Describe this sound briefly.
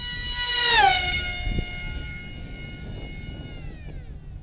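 Electric motor and propeller whine of a ParkZone F-27C Stryker RC flying wing making a close, fast pass.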